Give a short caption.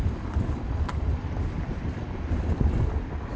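Road and engine rumble of a moving car, heard from inside the cabin, with wind buffeting the microphone in uneven gusts.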